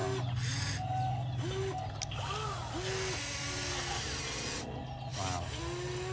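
Toy RC excavator's small electric motors and gears whirring steadily as the arm swings and lifts a toy truck. Over it come several long held notes, one near the start and one near the end, each bending at its ends, with a few short sliding notes between them.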